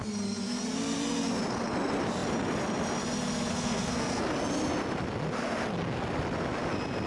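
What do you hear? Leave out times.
Quadcopter's Sunnysky 2212 1400Kv brushless motors spinning 8x4.5 propellers, a steady whine over a rushing noise, the pitch swinging up and down with throttle through rolls and low passes.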